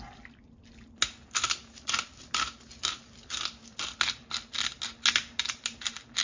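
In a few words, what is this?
pasta draining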